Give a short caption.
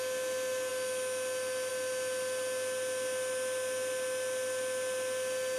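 Vacuum cleaner running steadily: a constant motor whine over a hiss of rushing air.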